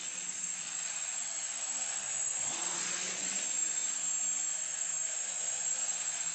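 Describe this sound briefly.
Home-built quadcopter's four KDA 20-22L brushless motors and 10x6 propellers buzzing in flight.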